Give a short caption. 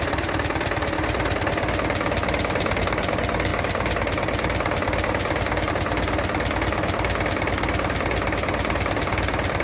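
Mitsubishi Canter HD truck's four-cylinder diesel engine idling steadily with its usual diesel clatter, the oil filler cap off.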